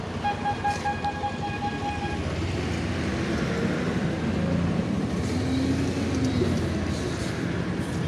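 Motorbike engine running at low speed under street traffic noise. A vehicle horn sounds a steady tone for about two seconds near the start, and a high-pitched beep pulses near the end.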